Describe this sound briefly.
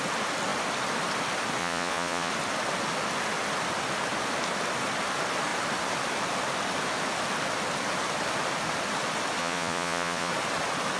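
Shallow river running over rocks in a riffle.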